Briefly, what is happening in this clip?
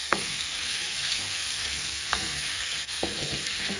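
Marinated chicken pieces sizzling in hot oil in a frying pan.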